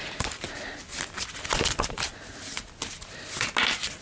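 A tarot deck being shuffled and handled by hand: a series of irregular light card clicks and flicks, loudest near the end as a card is drawn and laid down on the table.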